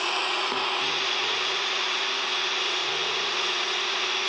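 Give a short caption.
Cordless drill spinning a stepped pocket-hole bit into wood through a Kreg K5 pocket-hole jig, in several separate runs. A shop vacuum on the jig's dust-collection hose drones steadily throughout.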